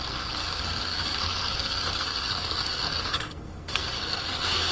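Handheld power tool running a fastener in two long steady runs, with a short pause about three and a half seconds in.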